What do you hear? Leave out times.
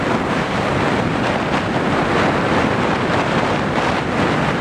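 Steady, loud rush of airflow over a camera carried on the nose of an RC motor glider in flight, with no clear motor tone above it.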